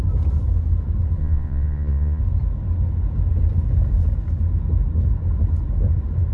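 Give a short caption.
Steady low rumble of a car driving slowly, heard from inside the cabin, with engine and tyre noise.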